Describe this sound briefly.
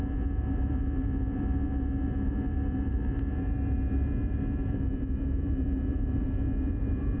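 Cabin noise of an Airbus A320-214 climbing after takeoff: its CFM56-5B engines and the airflow give a loud, steady rush with several steady tones held over it.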